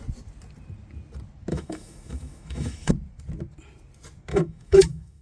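Knocks and thumps of a boat's hinged deck hatch lid being lowered and shut over the battery compartment, with a sharp thump about two and a half seconds in and two more near the end.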